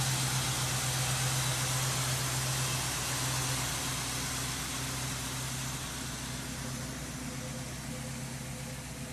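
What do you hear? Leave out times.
A 1971 Chevrolet C10's V8 idling steadily through dual exhaust with Flowmaster-style mufflers.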